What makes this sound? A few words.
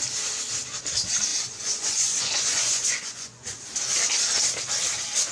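fabric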